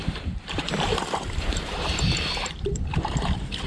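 Wind buffeting the microphone in an uneven low rumble, with a trout splashing at the water's surface at the start and scattered small handling clicks.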